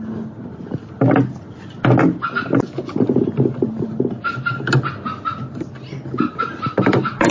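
A metal C-clamp being set over a wooden chair arm support and its screw tightened by hand: a few sharp knocks of metal and wood, the loudest near the end, with runs of light metallic clicking as the screw and handle turn.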